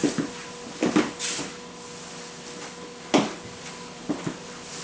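Several separate clunks and knocks of coffee mugs and kitchenware being handled and set down on a table, over a faint steady hum.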